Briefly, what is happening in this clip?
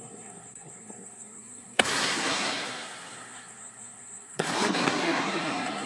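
6-inch reloadable aerial firework shells firing and bursting.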